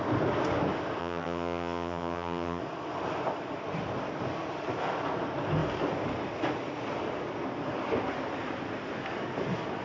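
Wind buffeting the microphone and waves rushing along the hulls of a sailing catamaran beating into strong wind and rough seas, with a few short slaps of water scattered through.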